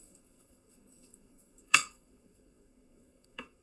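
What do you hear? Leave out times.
Metal slotted spatula clinking against a ceramic baking dish and plate while serving food.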